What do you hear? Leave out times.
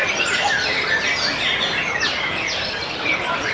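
White-rumped shamas (murai batu) singing in a contest chorus: a dense, unbroken tangle of overlapping whistles, trills and chirps from many caged birds at once, over a steady background hubbub.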